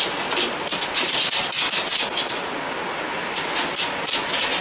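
Dog claws clicking and scrabbling on a hard wooden-look floor as two small dogs play, in quick irregular flurries that are busiest about a second in and again near the end.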